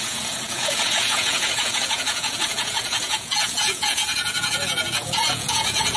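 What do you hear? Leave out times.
Beaten egg sizzling as it fries on a large, hot, flat iron tawa.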